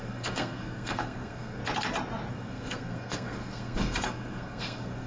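Clicking of computer controls while operating CEREC CAD/CAM design software: short sharp clicks, some single and some in quick runs of two or three, at an irregular pace, over a faint steady low hum.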